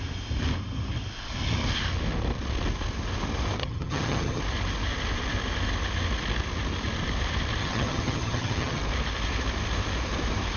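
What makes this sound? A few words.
wind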